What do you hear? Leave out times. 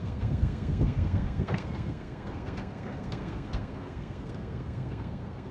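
A heavy diesel truck with a loaded trailer moving slowly, its engine running steadily with rattling and a few sharp metallic clanks from the rig.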